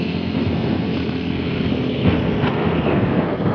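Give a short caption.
Steady engine and road noise of a vehicle driving along at speed, heard from on board.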